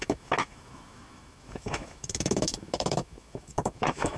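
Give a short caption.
Hands working a felt hat hood on a wooden hat block.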